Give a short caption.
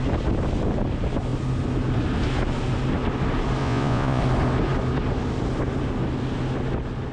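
Boat engine running steadily at cruising speed, a constant low hum, with wind buffeting the microphone and water rushing along the hull.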